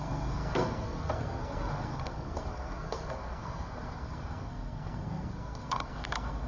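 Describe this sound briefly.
Steady low rumble of motor vehicle noise.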